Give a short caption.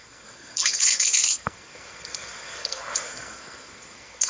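Cookie dough being scooped with a metal cookie scoop and dropped in mounds onto a mat-lined baking sheet.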